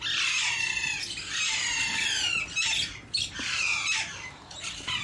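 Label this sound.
parakeet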